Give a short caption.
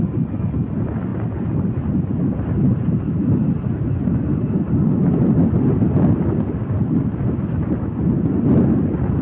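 Steady low rumble of wind buffeting the microphone on a moving motorbike, with road noise from the ride mixed in; it swells and eases a little but never stops.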